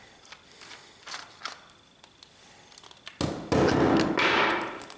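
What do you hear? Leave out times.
Sharp mechanical clicks and knocks from handling an Umarex T4E HDS68 break-open double-barrel CO2 paintball launcher, about a dozen separate sounds.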